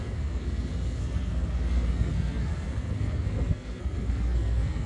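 Storm wind gusting on the microphone in a deep, uneven rumble, over rough water surging and splashing against a concrete pier. The gusts ease briefly about three and a half seconds in.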